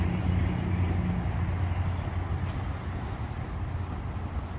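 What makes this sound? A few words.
car engine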